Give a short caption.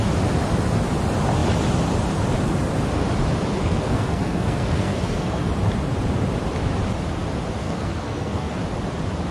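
Water pouring over a low concrete weir into a stream, with high flow.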